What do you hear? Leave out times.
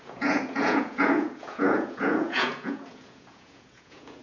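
Border Collies vocalizing in play, adult and young puppy together.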